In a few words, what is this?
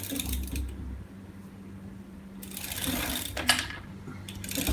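magnet engine mechanism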